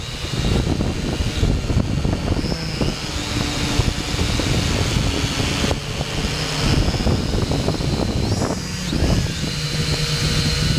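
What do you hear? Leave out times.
Xtreem Fly Eye camera drone's electric motors and propellers whining in flight, heard close up from its onboard camera. The whine's pitch shifts up and down over a rough rumble of wind on the microphone.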